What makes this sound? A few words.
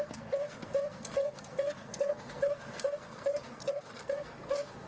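chaff cutter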